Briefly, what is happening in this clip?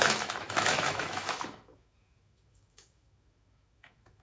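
Crinkling of a plastic food packet.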